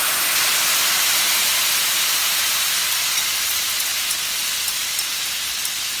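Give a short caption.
Fish-sauce marinade poured into hot oil around fried fish steaks in a wok, setting off a loud, sudden hissing sizzle that eases slowly as the liquid boils.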